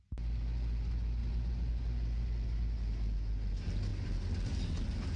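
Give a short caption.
Loud in-cab rumble of a car driving over a bumpy dirt field track: engine and road noise with knocks and rattles from the body.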